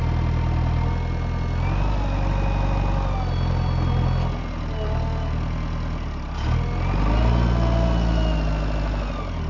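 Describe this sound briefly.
JCB 3DX backhoe loader's diesel engine running and pulling under changing load as the hydraulics work the arm and bucket. Its note rises and falls.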